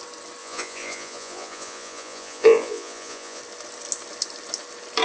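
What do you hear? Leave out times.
Noodles cooking in a little water in an aluminium pot on a gas stove: a faint steady hiss, with a few short knocks and scrapes as blended spice is stirred in.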